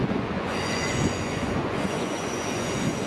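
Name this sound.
train wheels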